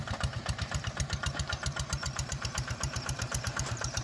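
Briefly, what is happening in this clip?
The single-cylinder diesel engine of a two-wheel hand tractor chugging steadily under load as it pulls a plough through wet rice-field soil.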